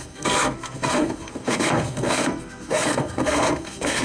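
Threaded white PVC cleanout cap on the bottom of a rain-gutter first-flush diverter being twisted loose by hand. The plastic threads grind in short, irregular strokes, about two a second, one for each turn of the grip.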